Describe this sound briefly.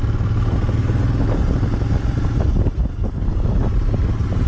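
Royal Enfield Himalayan's single-cylinder engine running steadily as the motorcycle rides along the road, heard from on the bike.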